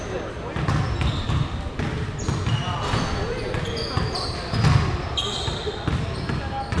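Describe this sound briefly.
Basketballs bouncing on a hardwood gym floor in a steady run of thuds, with voices chattering in the background.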